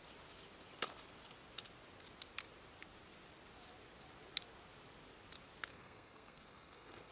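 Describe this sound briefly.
Hands handling gear in a small pouch: quiet rustling with scattered short, sharp clicks.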